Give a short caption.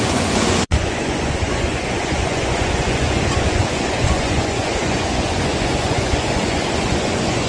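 Steady rushing of a rocky mountain stream.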